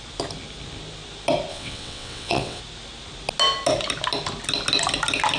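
Metal fork clinking against a glass bowl while beating raw eggs: a few single taps about a second apart, then fast whisking from about three and a half seconds in, a rapid run of clinks against the glass.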